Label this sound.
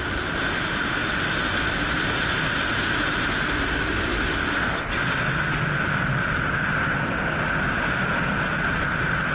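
wind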